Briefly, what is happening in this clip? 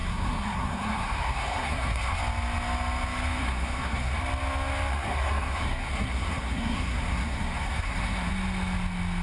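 Yamaha YZF-R6 sport bike's inline-four engine running at cruising revs, its pitch rising and falling slowly with the throttle through the curves, with no sharp gear changes. Under it is a constant heavy rumble of wind on the microphone.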